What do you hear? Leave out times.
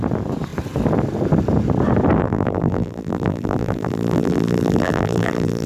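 A small road vehicle's engine running while riding along a street, with a loud, rough, uneven noise throughout.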